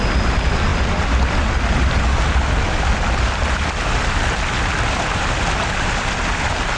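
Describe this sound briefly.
Fountain jets splashing into a stone basin: a steady rush of water.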